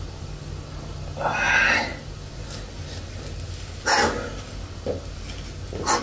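A man breathing hard from exertion between dumbbell curls: a long breathy exhale about one and a half seconds in, then short sharp breaths out through the nose and mouth, the loudest about four seconds in.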